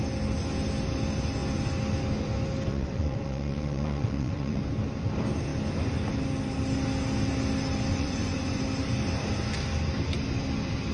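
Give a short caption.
Cleereman band sawmill headrig and log carriage running as it saws a white oak log: a loud, steady machine din with a constant hum.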